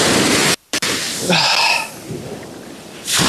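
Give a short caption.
Rushing noise of wind and surf, cutting out abruptly a couple of times.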